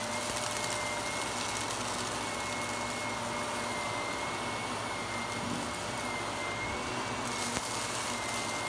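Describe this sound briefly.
Upright bagless vacuum cleaner running steadily on carpet: a constant motor whine under the rush of air, the hiss swelling a few times as it is pushed along.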